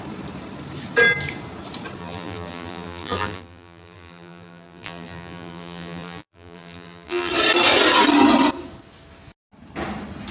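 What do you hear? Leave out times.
A metal spoon clinking against a steel pot a few times as raw onions, tomatoes and spices are mixed.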